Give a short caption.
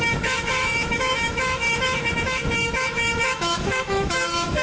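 Basuri telolet bus horn playing a tune: loud held horn notes that step up and down in pitch with short breaks between phrases, over a steady low rumble.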